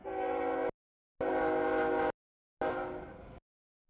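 CSX freight locomotive's air horn sounding a chord in three loud blasts of just under a second each, the middle one the loudest, as the train approaches the grade crossing.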